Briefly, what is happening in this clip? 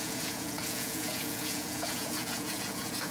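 Diced onion sizzling in a hot steel wok, stirred and scraped with a metal spatula that clicks and scrapes against the pan many times.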